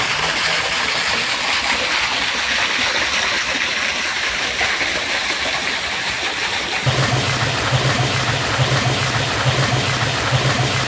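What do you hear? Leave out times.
Water running steadily.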